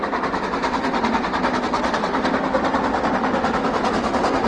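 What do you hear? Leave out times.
A train running with a fast, even clatter, growing steadily louder as it draws closer.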